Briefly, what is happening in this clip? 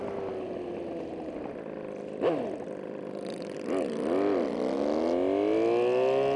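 Honda Magna V4 motorcycle engine heard from the saddle while riding.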